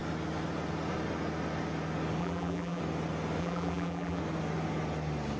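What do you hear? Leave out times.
Light aircraft's piston engine and propeller drone heard inside the cockpit, loud and steady at an even pitch.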